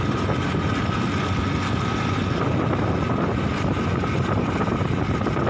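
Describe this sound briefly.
Wind buffeting the microphone on a moving Honda motorcycle, its engine running under the rush with a steady hum.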